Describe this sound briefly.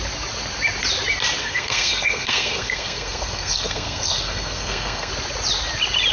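Forest ambience: insects droning steadily at a high pitch, with birds chirping in short clusters of quick, falling notes scattered through, and occasional sharp clicks.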